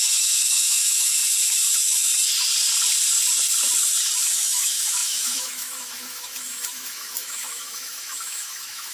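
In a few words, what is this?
knife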